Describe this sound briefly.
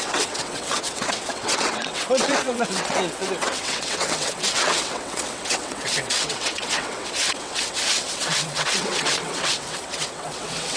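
Snow crunching in many short, crisp steps and scuffs as a dachshund walks about and pushes its nose into the snow to bury a cookie.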